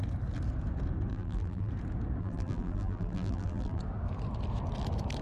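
Plastic lure packaging and a tackle bag being handled: scattered crinkles and clicks, thickest near the end, over a steady low rumble.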